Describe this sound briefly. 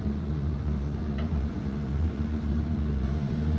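Volvo long-reach crawler excavator's diesel engine running with a steady low drone while its arm is raised.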